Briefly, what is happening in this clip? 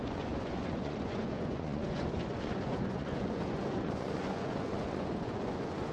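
Two Lockheed P-38 Lightnings flying by overhead, a steady drone from their twin Allison V-12 engines mixed with wind rushing over the microphone.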